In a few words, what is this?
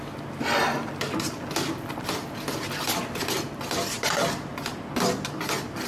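stirring pan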